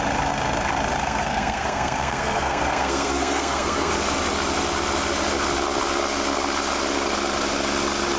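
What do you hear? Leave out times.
Helicopter flying low and close.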